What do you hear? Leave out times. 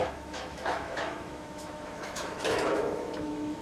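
Steel guardrail scraping, creaking and clanking as an excavator's scrap shear grips it and tears it loose.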